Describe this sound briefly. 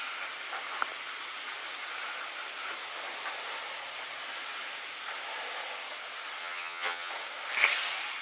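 A skier boarding a chairlift at the bottom station.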